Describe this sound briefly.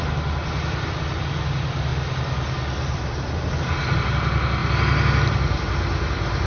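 Inside a DAF SB4000 bus with Jonckheere body on the move: a steady low engine drone and road rumble.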